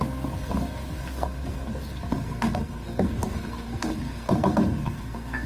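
Black spatula stirring chicken and mushroom pieces in a nonstick wok, with scattered scrapes and taps against the pan over a steady sizzle from the simmering food.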